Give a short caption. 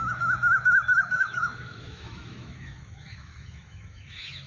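A bird calling.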